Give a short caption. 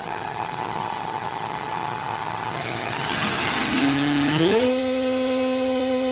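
1800 KV NTM Prop Drive brushless motor spinning a 7.5-inch propeller through a long drive shaft extension on small ball bearings: a high steady whine over a growing rush of air.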